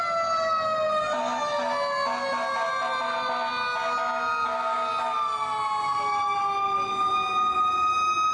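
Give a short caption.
Fire engine sirens wailing as the engines approach.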